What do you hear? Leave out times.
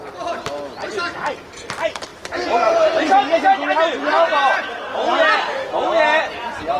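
Men shouting and talking, with a few sharp thuds of a football being kicked.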